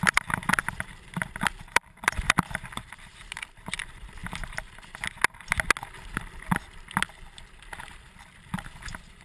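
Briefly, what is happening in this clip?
Mountain bike clattering over a rough dirt singletrack: a constant, irregular stream of knocks and rattles from the bike jolting over roots and stones, over a rough rush of tyre and riding noise.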